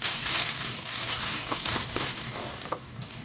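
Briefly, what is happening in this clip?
Clear plastic bags crinkling and rustling as they are handled and unpacked, with a few knocks of cardboard boxes being moved in the shipping carton.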